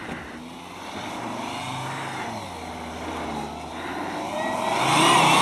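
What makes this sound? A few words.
SUV engine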